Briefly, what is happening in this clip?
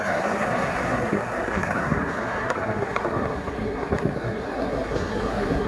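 Versatile 150 tractor's diesel engine running steadily as it drives up hauling a round hay bale on its front loader, with some wind noise on the microphone.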